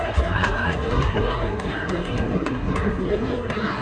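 Indistinct voices of spectators and players calling out and chattering across a youth baseball field, several overlapping, with a few short clicks and knocks mixed in.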